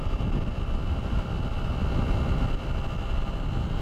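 Steady wind rush over the microphone, mixed with the 2023 Honda XR150L's air-cooled single-cylinder engine holding a steady cruise at about 50 mph.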